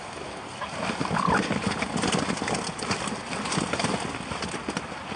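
Irregular knocks and clatter of fishing tackle being handled, starting about a second in and thinning out a few seconds later.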